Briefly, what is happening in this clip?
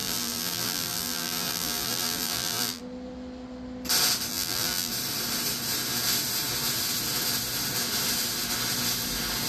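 Loud steady hiss that cuts in and out abruptly several times. In the quieter stretches between, a steady low hum carries on.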